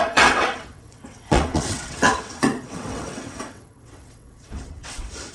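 Kitchen dishes and utensils clattering: a quick run of sharp clinks and clanks over the first three seconds or so, then a few lighter taps.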